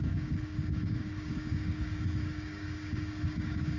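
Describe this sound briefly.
Background noise on a computer microphone: a steady hum with an uneven low rumble beneath it, like a fan or air conditioning.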